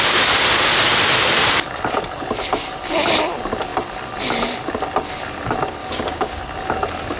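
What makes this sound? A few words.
rain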